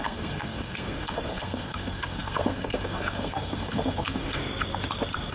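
A person chewing a bamboo shoot: faint, irregular crunches and mouth clicks, several a second. Behind it runs a steady, high, rhythmic chirping of insects.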